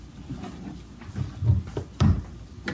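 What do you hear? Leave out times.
Hands pressing and kneading homemade slime on a tabletop: a few dull knocks on the table.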